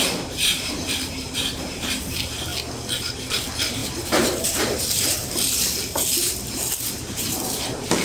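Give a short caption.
Frozen salmon, crushed ice and scales clattering and scraping on a stainless steel work table, a run of short sharp knocks and scrapes over a steady machinery hum.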